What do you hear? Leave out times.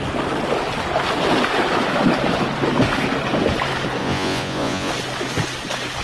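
Several dogs and a wading person splashing through shallow seawater: a continuous churning rush of water with frequent irregular splashes, and wind on the microphone. A steady low hum sits underneath.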